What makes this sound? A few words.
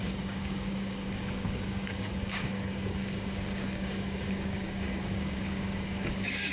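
car engine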